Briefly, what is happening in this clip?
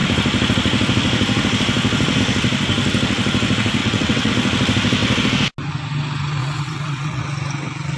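Road traffic.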